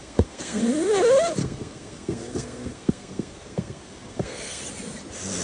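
Black Labrador puppy snoring in its sleep: two noisy breaths about four seconds apart. The first carries a wavering, rising whistle-like tone, and there are a few soft clicks in between.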